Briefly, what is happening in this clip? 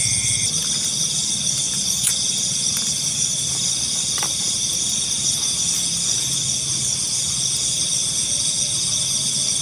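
Night chorus of crickets and other insects.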